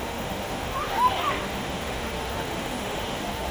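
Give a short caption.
Steady rushing noise of outdoor city ambience.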